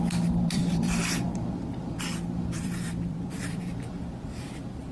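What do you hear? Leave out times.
Irregular small clicks, taps and scrapes of a cylindrical power bank being put back together by hand: the battery cell slid back into its metal tube, the socket end fitted and turned, and a cable plugged into the USB socket.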